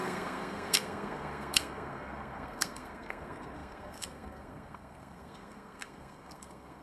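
A person chewing a mouthful of burger and bun up close, with sharp mouth clicks every second or so that grow fainter, and another bite taken near the end.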